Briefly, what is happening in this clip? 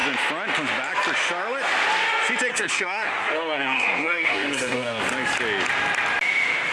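Indistinct overlapping voices calling out in an echoing ice arena, with scattered sharp clacks of sticks and puck against the ice and boards.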